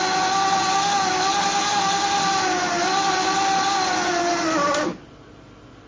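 Electric motor and open, unlubricated gearbox of a homemade plastic injection machine running with a steady gear whine while the piston drives molten plastic out. The whine is loud because the gearbox is unenclosed and has no lubrication. Its pitch dips slightly, and then it stops abruptly about five seconds in.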